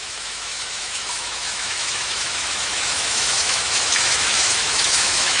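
Steady rain, fading in and growing gradually louder.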